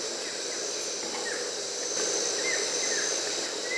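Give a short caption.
Tropical rainforest ambience: a steady high insect drone pulsing in short beats.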